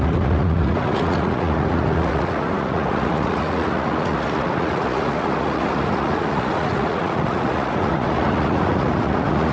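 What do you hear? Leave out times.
Low, steady rumble of the Ro-Ro passenger ferry Ritsurin No. 2 manoeuvring off its berth, heard across open water with wind noise on the microphone.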